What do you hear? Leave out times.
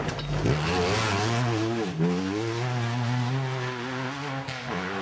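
Off-road cross-country rally cars racing past on a loose gravel stage, their engines revving up and dropping back again and again as they work through the gears, with tyres throwing gravel.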